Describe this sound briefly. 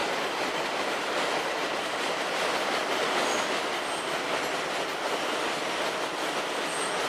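A steady, even rushing noise with no rhythm, holding at one level throughout.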